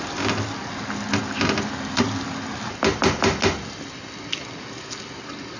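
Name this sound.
knife chopping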